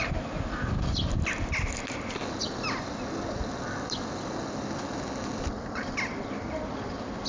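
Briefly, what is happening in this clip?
Scattered short calls from a flock of corvids (rooks, jackdaws and crows) feeding.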